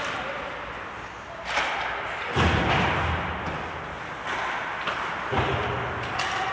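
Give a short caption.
Ice hockey rink during play.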